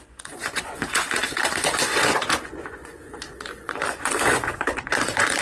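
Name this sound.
plastic packet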